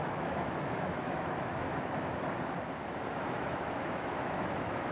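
Steady roar of a Boeing 737-800 jet airliner, even in level with no change in pitch.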